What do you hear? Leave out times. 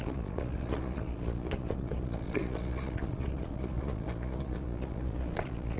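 Close-miked biting and chewing of crispy fried pakoras (gram-flour batter fritters): irregular sharp crunches and mouth clicks.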